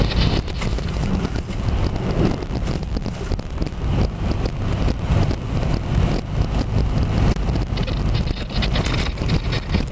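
A vehicle cab on the move through a flooded, hail-strewn street in a storm: a steady low rumble from the engine and the tyres in the water, with rain hitting the windshield as the wipers sweep and wind noise on the microphone.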